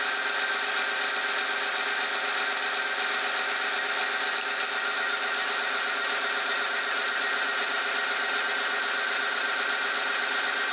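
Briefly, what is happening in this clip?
Oil-film friction tester running under load: its electric motor turns a shaft against a weighted metal sample lubricated with engine oil heated to 100°C, making a steady mechanical running noise with several steady tones that holds an even level.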